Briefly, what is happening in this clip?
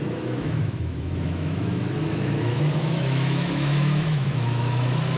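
Honda CB750 Four's air-cooled inline-four engine running through its exhaust.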